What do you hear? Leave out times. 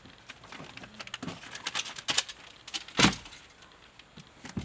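Camping gear being unloaded and handled at an open car boot: scattered clicks, rattles and knocks.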